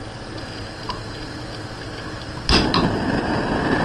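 A mini propane-butane canister stove's piezo igniter snaps once, near the end, and the burner lights on the first try, then runs with a steady hiss. Faint handling ticks come before it.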